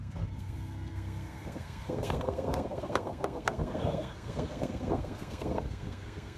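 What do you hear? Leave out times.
Car running with a steady low hum inside the cabin.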